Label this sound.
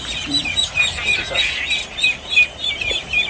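bird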